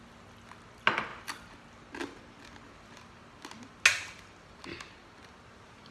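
Eating noises at a dinner table: several short, sharp clicks and clinks of plates and dishes, the loudest about four seconds in.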